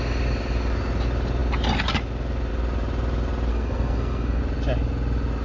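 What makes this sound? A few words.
motor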